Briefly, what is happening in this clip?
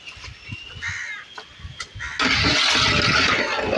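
Mutton being stirred in a large aluminium cooking pot with a long metal stirring rod.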